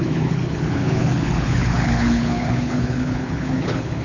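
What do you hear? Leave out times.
Road traffic.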